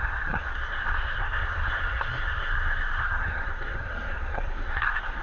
Listening arriving boat through underwater microphone